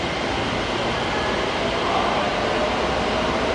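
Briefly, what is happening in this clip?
JNR 489 series electric train running past close by: a steady rumble of wheels on rail.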